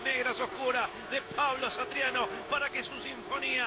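A man's voice: continuous Spanish-language race commentary from a TV announcer.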